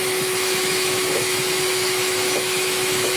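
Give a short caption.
Mondial Prática 400 W electric stand mixer running steadily, its beaters whipping eggs in the bowl, with a constant motor hum.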